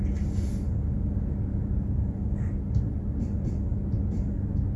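Steady low rumble of a container ship under way, its engine and machinery running with a constant hum.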